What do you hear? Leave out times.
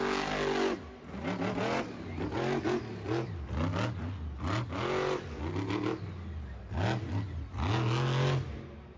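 Monster truck's supercharged V8 revving hard and repeatedly cutting back and picking up again.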